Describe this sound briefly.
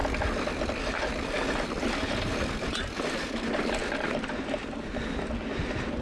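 Mountain bike riding over a dirt and rock trail: tyre and trail noise with the bike rattling, and a few sharp knocks over bumps.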